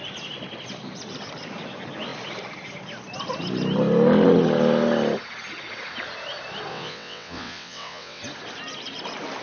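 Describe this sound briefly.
A pair of elephants playing in a waterhole.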